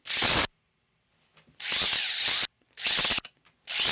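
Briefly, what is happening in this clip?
Cordless drill-driver running in four short bursts, driving a self-tapping screw into a galvanized sheet-steel pipe clamp. The last burst is the longest, with the motor's pitch wavering.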